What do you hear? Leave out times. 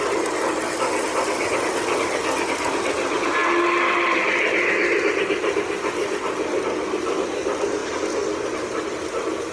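Lionel O-scale model trains running on three-rail track.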